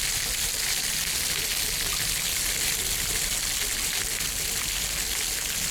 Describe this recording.
fointain at Neukölln ship canal, property of nearby hotel Estrel. Sonic exploration of areas affected by the planned federal motorway A100, Berlin. (Sony PCM D50, DPA4060)